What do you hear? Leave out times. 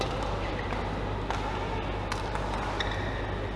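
Badminton rally.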